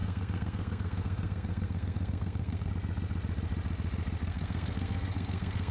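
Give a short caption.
1971 Moto Guzzi V7 Special's air-cooled transverse V-twin idling steadily.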